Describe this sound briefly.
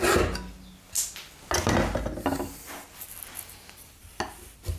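A bench chisel paring and scraping wood by hand pressure while cleaning out a dovetail, with irregular shaving strokes and light knocks.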